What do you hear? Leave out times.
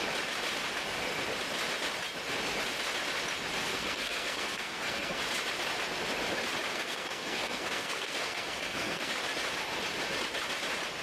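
Empty covered hopper cars of a grain train rolling past at close range: a steady, loud rumble and rattle of steel wheels on rail, with the clickety-clack of wheels crossing rail joints.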